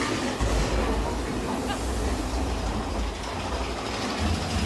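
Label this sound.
roller coaster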